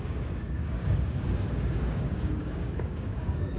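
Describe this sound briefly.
Freight train of boxcars and autoracks rolling past close by: a steady low rumble of wheels on the rails.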